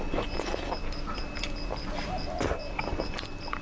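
Close-miked chewing of stir-fried rice noodles and green chili: a run of wet mouth clicks and smacks.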